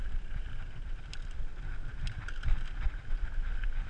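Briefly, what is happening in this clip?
Mountain bike riding fast down a dirt singletrack: a low rumble of wind on the microphone and tyres over the dirt, with a steady high buzz and rattles and sharp knocks from the bike over bumps.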